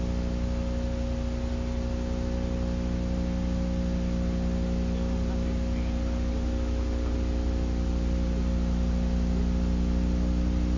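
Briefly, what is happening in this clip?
Steady electrical hum and faint hiss of an old film soundtrack.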